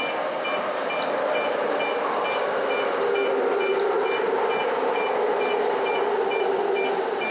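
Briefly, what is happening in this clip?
Electric commuter train braking into an underground station: the traction motor's whine falls steadily in pitch as it slows, over wheel and rail rumble. A steady run of short, evenly spaced high beeps runs throughout.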